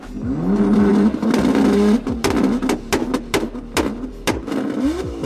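Nissan Skyline GT-R (R33) twin-turbo straight-six revved while standing: the revs climb and hold for about a second and a half, then drop, with a string of sharp exhaust pops and cracks, mostly as the revs fall. There is another short rev blip near the end.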